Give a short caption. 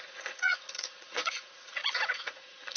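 Small metal throttle-body parts clicking and clinking as they are handled on the workbench, in scattered sharp clicks. A cat meows a few times in short high calls among them.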